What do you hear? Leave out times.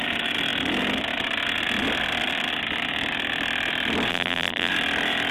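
KTM 50 mini dirt bike's small two-stroke engine running and revving up and down as it is ridden through slick mud, the revs rising and falling over and over.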